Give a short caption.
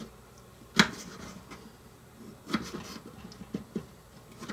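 Small knife slicing a cherry tomato on a small wooden cutting board: quiet, scattered taps and scrapes of the blade against the wood.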